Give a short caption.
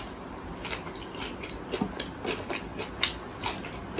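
Close-miked chewing of butter naan and curry.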